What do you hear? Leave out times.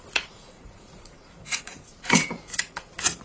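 Metal garlic press being squeezed over a glass mug, with scattered clicks and creaks of the press.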